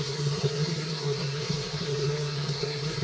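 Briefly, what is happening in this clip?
Steady mechanical hum and low rumble with a hiss over it, from the water circulation and pumping of a fish-farm tank, picked up by an underwater webcam. It stays unchanged throughout, with no separate events.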